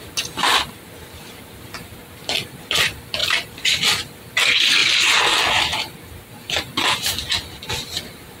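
Metal spoon stirring and scraping a mix of lightweight spackle and flour in a plastic tub: a run of short scrapes, with one longer scrape about four and a half seconds in.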